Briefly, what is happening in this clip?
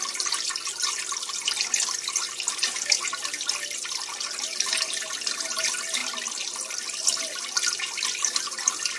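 Water trickling and splashing steadily into a small turtle tank, churning the surface.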